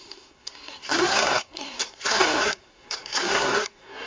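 Round chainsaw file rasping across a saw-chain cutter tooth in three strokes, about one a second, sharpening the tooth.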